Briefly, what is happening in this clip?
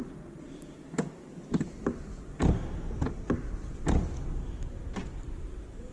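Audi A4 B8 rear door lock and handle being worked with the key fob while testing the reassembled lock: a string of sharp clicks and clunks from the lock and handle.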